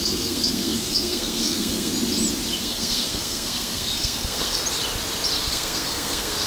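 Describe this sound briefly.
Forest ambience with several small birds chirping and singing throughout.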